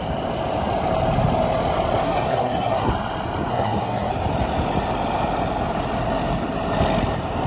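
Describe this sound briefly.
Diesel engine of a tandem-axle grain truck running steadily as the truck drives slowly around a dirt lot.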